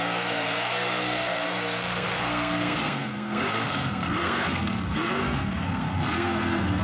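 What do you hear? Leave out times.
Engine of a Chevrolet Silverado mud truck on tractor tires, running steadily.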